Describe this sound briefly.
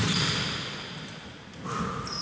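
Basketball bounced on a hardwood court in a large hall.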